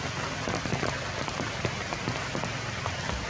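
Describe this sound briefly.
Steady rain, an even hiss broken by many sharp individual drops striking close by.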